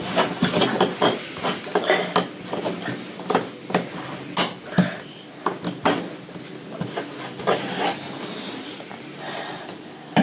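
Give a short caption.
Jigsaw puzzle pieces being slid across a tabletop, tapped down and pressed into place: scattered, irregular light clicks and taps with soft rubbing in between.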